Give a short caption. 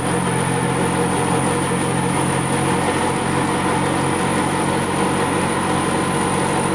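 Vehicle engine running steadily with road noise, heard from inside a moving vehicle.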